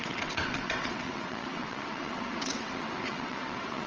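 A few light clicks and taps of small hand tools and drone parts handled on a work table, mostly in the first second and once or twice more near the middle, over a steady hum.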